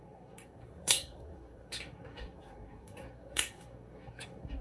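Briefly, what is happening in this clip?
Crab shell cracking and snapping as it is broken open by hand.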